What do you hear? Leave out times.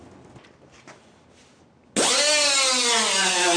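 Masking tape being pulled and torn in several short rips.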